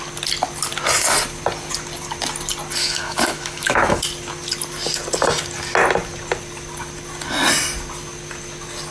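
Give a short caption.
Close-up eating sounds of beef bone marrow: a metal spoon scraping and clicking against cut marrow bones, with mouth sounds as the marrow is taken off the spoon and chewed.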